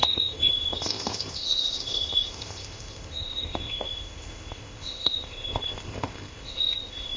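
A songbird repeating a clear two-note whistle, the second note a little lower, every second and a half or so, with a second bird's buzzy trill for a couple of seconds about half a second in. Under it there is a steady low outdoor rumble and a few soft clicks.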